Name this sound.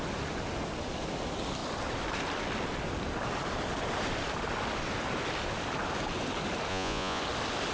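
surf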